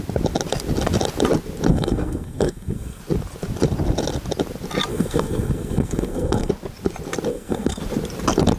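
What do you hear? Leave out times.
Climbers' crampon footsteps crunching into snow and scraping on rock, close to the microphone, in an uneven rhythm.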